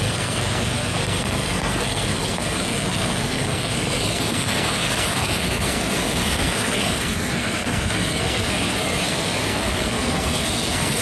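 Green chili peppers sizzling in hot oil in a small pan as they are stir-fried with a wooden spatula, a loud, steady hiss.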